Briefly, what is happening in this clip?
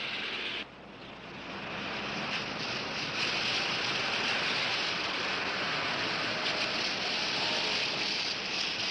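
Cars driving by: a steady mix of engine and road noise.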